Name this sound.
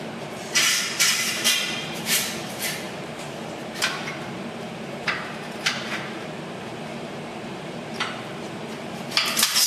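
hand tools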